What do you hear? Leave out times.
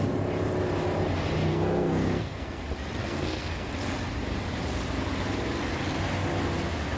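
Engines of rear-wheel-drive ice-racing cars revving hard under full throttle, their pitch climbing as they race on the ice track.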